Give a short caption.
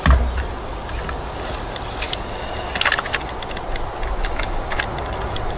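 Scattered small clicks and knocks from a fish lip-grip tool being handled and clamped onto a bass's lip for weighing.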